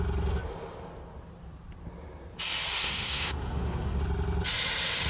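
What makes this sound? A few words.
airbrush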